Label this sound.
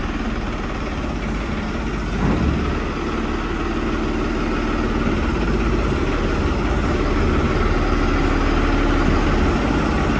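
tractor engine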